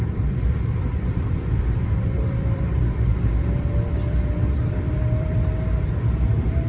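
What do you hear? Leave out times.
Cabin sound of a Taiwan Railways EMU3000 electric multiple unit running: a steady low rumble from wheels and track.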